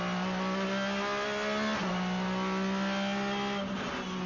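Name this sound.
race car engine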